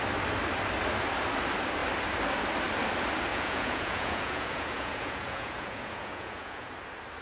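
Jet engines of a Boeing 787-8 (Rolls-Royce Trent 1000) running as the airliner rolls out on the runway after landing. The steady noise fades away over the last few seconds as the aircraft slows.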